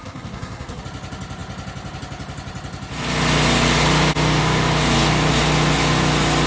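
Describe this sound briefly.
Woodland Mills HM130 bandsaw mill's petrol engine idling steadily.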